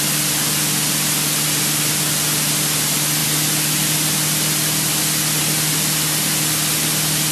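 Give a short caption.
Steady cabin noise of a single-engine light aircraft in level cruise: an even hiss with a constant low hum from the engine and propeller.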